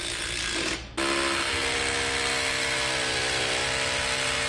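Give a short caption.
Cordless drill running in a series of bursts, its motor pitch rising, holding and falling off, as stainless steel concrete screws are set through heavy rubber barn matting into the concrete floor.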